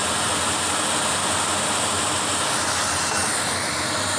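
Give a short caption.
Steady, even background hiss (room tone) with no distinct events.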